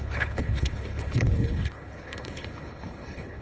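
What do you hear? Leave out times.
A vehicle engine running as a low rumble, with scattered light clicks and rattles.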